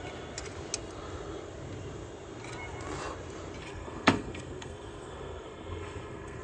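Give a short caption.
Hand tools clicking and clinking on metal as a broken-bolt extractor is turned with a wrench in a seized bolt in an engine's cylinder head. A few scattered sharp metallic clicks.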